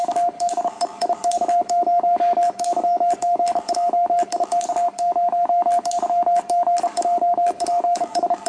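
Fast Morse code keyed on an N2DAN Mercury paddle set up as a single-lever key: a steady-pitched sidetone beeping in quick dots and dashes, with a sharp click on each element.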